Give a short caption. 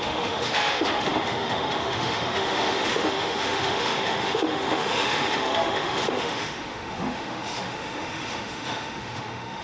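Commercial planetary mixer with a wire whisk whipping eggs and sugar in a large steel bowl. A few metal knocks come first.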